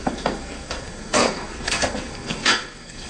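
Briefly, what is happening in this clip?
A run of short, sharp knocks and clicks.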